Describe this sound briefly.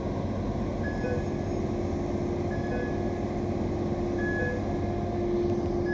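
Liebherr 550 mobile harbour crane running with a steady drone and hum.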